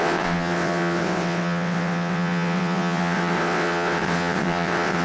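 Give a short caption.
Race car engine heard from inside the cabin, driven hard up a hillclimb: the engine note climbs steadily and drops sharply at each gear change, over and over.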